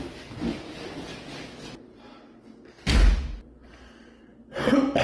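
A man coughing twice near the end, after a single sudden loud thump about halfway through.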